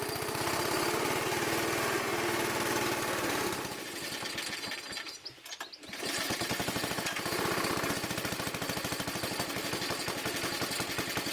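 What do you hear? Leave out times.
ATCO cylinder lawn mower's small Suffolk petrol engine running with a fast, rapid firing beat.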